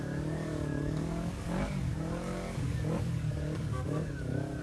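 Scooter and motorcycle engines revving in close traffic, their pitch rising and falling as the riders speed up and slow down, with a short louder burst about two seconds in.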